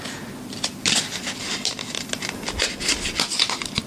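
Small cardboard puzzle-cube box being opened by hand: light rustling and sliding of the card flaps and inner tray, with scattered sharp clicks and taps, the loudest just before three seconds and about half a second later.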